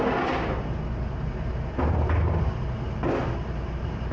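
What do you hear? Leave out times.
Plastic dish racks and dishware knocking and clattering at a commercial dish station, four short bursts.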